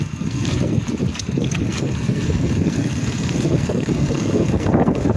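Wind buffeting the microphone: a choppy, loud rumble with no steady pitch.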